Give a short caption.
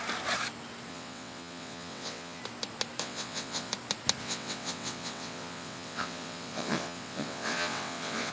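Wet, chunky meat bait being scooped from a plastic bucket into small jars: scraping and squelching bursts.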